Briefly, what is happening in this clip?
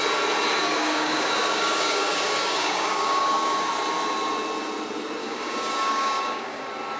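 Radio-controlled CH-53 helicopter's JetCat turbine and rotor whining steadily at a high pitch.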